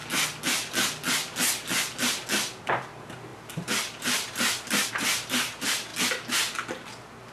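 Trigger spray bottle squirting water onto folded paper towels in quick repeated pumps, about three a second. There is a short break about two and a half seconds in, then the spraying goes on and stops near the end.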